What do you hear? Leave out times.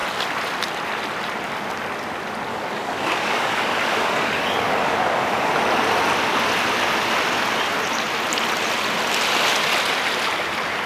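Water rushing and splashing in waves, with no clear engine note.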